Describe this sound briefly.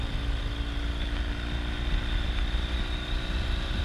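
1970 Norton Commando's 750 cc parallel-twin engine running under way, its note easing off and picking up again several times with the throttle, over a heavy wind rush on the microphone.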